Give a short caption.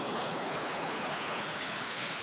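Harsh noise recording: a dense, unbroken wall of distorted static and rumble.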